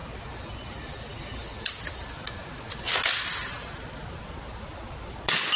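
Suppressed shots from an 8-inch-barrelled AR in 300 Blackout firing 220-grain subsonic reloads through an Octane 9 HD suppressor: a sharp click about two seconds in, a louder double report a second later, and the loudest report near the end, followed by a brief metallic ring.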